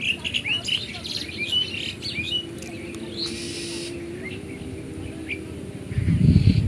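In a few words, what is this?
bird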